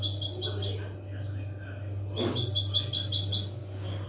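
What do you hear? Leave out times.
European goldfinch singing.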